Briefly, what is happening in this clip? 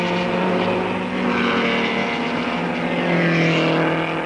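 Racing car engines running hard as vintage MG race cars pass.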